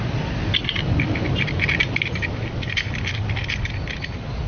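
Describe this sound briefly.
Light metallic clinking and jingling of steel parts being handled as a metal blade and its cup washer are seated on a brush cutter gearhead.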